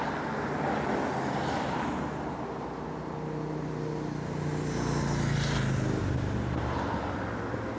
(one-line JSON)
{"title": "london, traffic at river thames", "description": "recorded july 18, 2008.", "latitude": "51.48", "longitude": "-0.15", "altitude": "9", "timezone": "GMT+1"}